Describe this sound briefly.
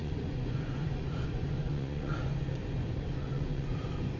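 Steady low rumble of an empty coal train's hopper cars rolling past, heard from inside a car.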